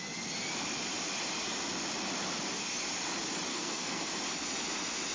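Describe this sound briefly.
Jet engine of a drag-racing semi truck spooling up.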